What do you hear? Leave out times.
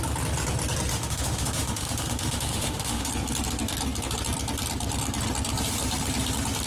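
Engine of a nitrous drag pickup truck idling loudly and steadily.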